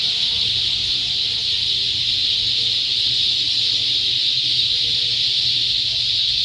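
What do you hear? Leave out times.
A large flock of birds calling all at once in the trees, making a dense, steady chorus that does not let up.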